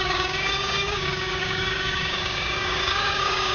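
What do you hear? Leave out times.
Small radio-controlled speed boat's electric motor, running on a 3-cell LiPo pack, giving a steady high whine at speed.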